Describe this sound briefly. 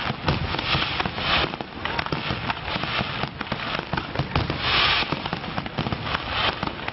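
Fireworks display: a dense, unbroken run of bangs and crackling.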